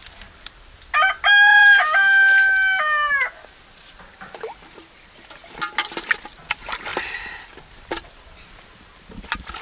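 A rooster crows once, a cock-a-doodle-doo of about two seconds that ends on a falling note. Light knocks and clicks follow later.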